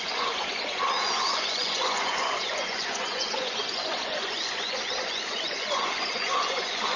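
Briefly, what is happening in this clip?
Forest ambience of many birds chirping and calling.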